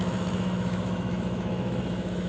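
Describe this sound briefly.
A motor vehicle's engine idling steadily, a low even hum with a regular pulse.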